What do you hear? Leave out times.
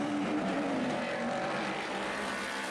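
Engines of historic Group C and Le Mans prototype race cars running at racing speed around the circuit.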